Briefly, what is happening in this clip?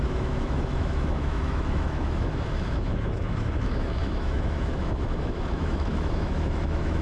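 Honda Super Cub C125's single-cylinder four-stroke engine and exhaust running steadily while the bike rides along, with wind rushing over the microphone.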